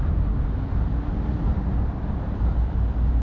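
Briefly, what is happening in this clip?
Steady, deep noise of busy city road traffic, with cars, vans and buses passing.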